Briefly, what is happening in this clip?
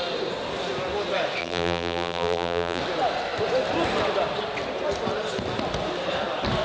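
Freestyle wrestling practice on gym mats: repeated thuds of bodies and feet hitting the mats, mixed with overlapping, indistinct voices of the wrestlers and coaches.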